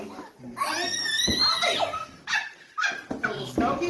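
A young child's excited, high-pitched voice, rising and falling in pitch without clear words, with a couple of brief knocks.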